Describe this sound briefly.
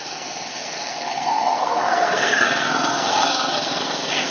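A motor vehicle passing.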